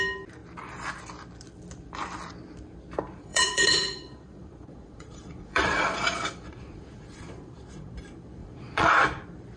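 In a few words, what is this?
glass bowl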